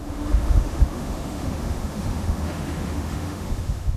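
Wind buffeting the microphone: a gusty low rumble with hiss, peaking about a second in.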